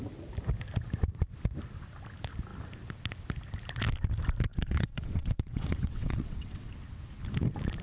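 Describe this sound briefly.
Muffled sound of a camera held underwater in shallow sea: a low rumble of moving water with frequent clicks and knocks.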